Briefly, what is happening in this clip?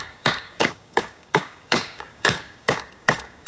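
Small hatchet hewing a hardwood stick held upright on a log.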